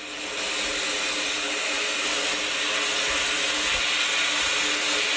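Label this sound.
sandblaster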